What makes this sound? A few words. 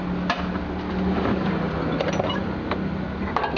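metal tools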